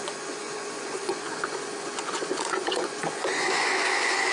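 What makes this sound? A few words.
hot air gun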